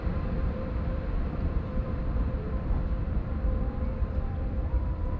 Walking in the station platform
Sony PCM D50+ Soundman OKM II